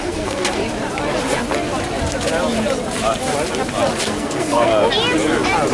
Soundscapes > Urban
Calpe Market 2
market, street